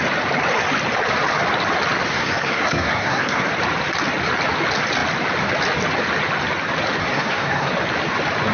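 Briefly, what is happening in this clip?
Shallow stream running over stones: a steady rush of water, with a few short splashes and knocks as leaves are rinsed in it.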